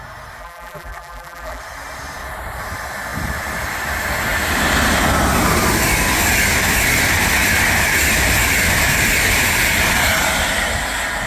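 EuroCity passenger train, a locomotive hauling Czech Railways (České dráhy) coaches, passing at speed. Its rumble builds, becomes loud about four and a half seconds in as the locomotive reaches the microphone, and the coaches rush past with steady wheel-on-rail noise that begins to fade near the end.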